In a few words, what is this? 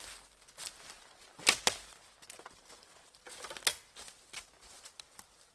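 footsteps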